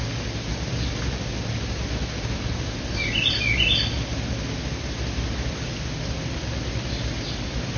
Soundscapes > Nature
BIRDSong-Samsung Galaxy Smartphone, CU Carolina Wren Calls, Other Birds, Rain Nicholas Judy TDC
A carolina wren calling with other birds and rain.